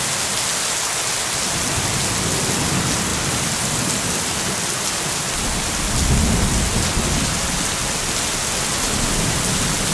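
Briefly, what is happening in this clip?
Thunderstorm: steady rain hissing throughout.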